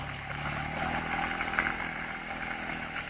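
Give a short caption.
Small 80cc quad bike engine running and revving over a muddy track, its pitch rising and falling with the throttle.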